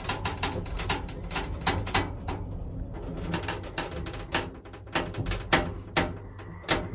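A pug grunting and snuffling amid irregular sharp clicks and taps, several a second at first, thinning out and fading near the end.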